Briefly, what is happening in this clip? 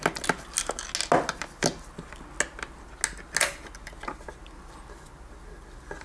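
Clicks and knocks of a plastic sewing-machine foot pedal housing and its circuit board being handled and lifted out.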